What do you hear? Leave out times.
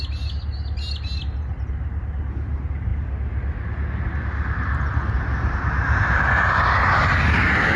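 A few quick bird chirps over a steady low rumble.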